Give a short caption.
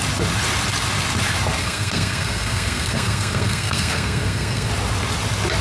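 Wooden spatula stirring a wok of water spinach and fried salmon, scraping and knocking against the pan over a steady sizzle. The knocks come scattered.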